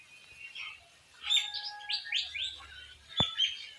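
Small birds chirping: a quick run of about five short, falling chirps about halfway through, and more chirps near the end. A single sharp click comes shortly before the end.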